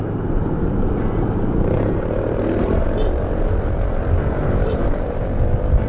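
Wind rumble and engine noise from a motor scooter riding in traffic. From about one and a half seconds in, a steady engine tone rises as it draws alongside and past a truck.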